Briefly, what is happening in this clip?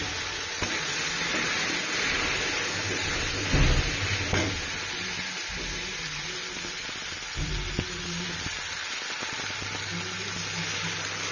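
Chopped onions, tomatoes and peas sizzling in a wok over a gas flame while a metal spoon stirs them, knocking sharply against the pan a few times.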